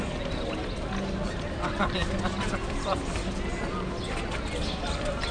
Av México s/n, Hipódromo, Cuauhtémoc, Ciudad de México, CDMX, Mexiko - Parque México
During our(katrinem and I) longer stay in Mexico City, we often visited this park